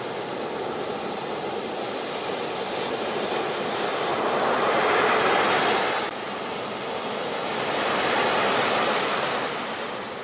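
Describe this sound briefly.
Surf.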